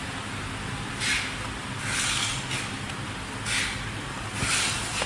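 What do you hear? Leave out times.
Rubber tyre being worked off the rim of a Gotway MTen3 electric unicycle's hub-motor wheel.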